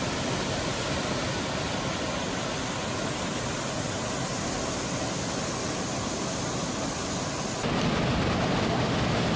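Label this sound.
waterfall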